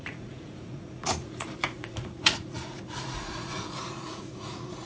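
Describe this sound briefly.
Hotpoint WMFUG842P washing machine's plastic program dial and detergent drawer being handled.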